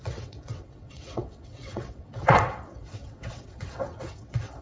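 A silicone spatula stirring and scraping softened butter, sugar and egg in a glass mixing bowl, with soft irregular scrapes and taps. About halfway through comes one sharp, loud knock.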